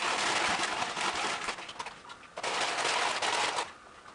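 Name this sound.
plastic bag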